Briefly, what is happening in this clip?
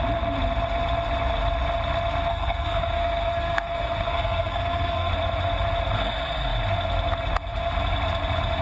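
Dragster's 565-cubic-inch V8, heard close from its own frame, idling steadily at one unchanging pitch while the car waits in line to race.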